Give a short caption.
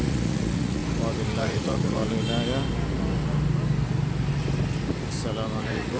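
Engine hum and street traffic noise in slow, congested traffic, with motorcycles running close by.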